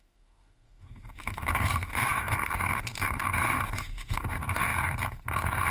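Loud, ragged rustling and rattling movement noise from a camera mounted on a paintball marker's Dye Rotor loader as the player moves, starting about half a second in, with a few sharp pops mixed in.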